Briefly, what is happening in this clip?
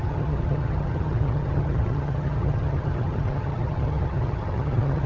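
Steady road and engine rumble heard from inside a moving car's cabin, with tyre noise from driving on a rain-wet road.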